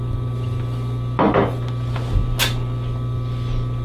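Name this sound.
mains hum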